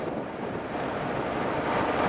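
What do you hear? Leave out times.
The Sulzer diesel engine of Class 47 locomotive 47 500 running as the train moves slowly past.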